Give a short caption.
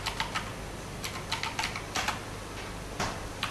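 Computer keyboard being typed on: clusters of quick keystrokes with short pauses between them, as lines of code are entered.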